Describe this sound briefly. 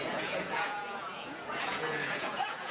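Chatter of many diners talking at once in a restaurant, a steady murmur of voices with a few light clicks.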